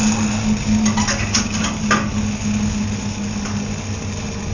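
Steady low mechanical hum from the zip line launch station, with a few sharp metallic clicks about a second and a half to two seconds in.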